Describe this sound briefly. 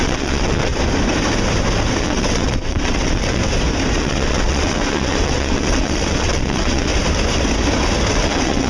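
Empty freight cars of a sand train rolling past at speed: a loud, steady rush of steel wheels on rail.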